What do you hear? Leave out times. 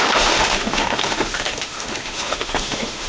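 Wood fire crackling and hissing.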